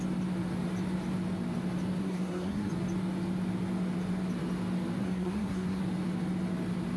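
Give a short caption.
Wabco 333FT motor scraper's Detroit Diesel 12V71T two-stroke V12 diesel engines heard from inside the cab, running steadily under load as the scraper travels, a loud even drone.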